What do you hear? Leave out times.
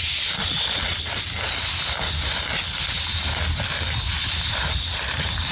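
Small wood campfire crackling.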